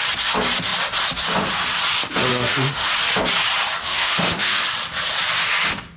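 Fine-grit sanding sponge rubbed back and forth by hand over a primed cabinet door: a light scuff-sanding of the primer. Quick strokes, about three a second at first, then longer sweeps, stopping shortly before the end.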